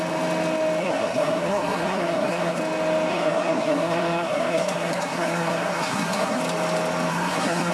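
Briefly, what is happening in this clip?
An engine running steadily at a high, even pitch.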